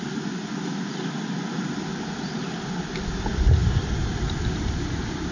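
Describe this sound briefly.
Steady rushing of a river riffle.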